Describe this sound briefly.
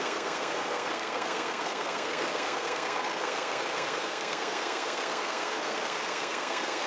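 Engine of a Royal Aircraft Factory B.E.2 biplane running steadily on the ground, propeller turning, before taxi.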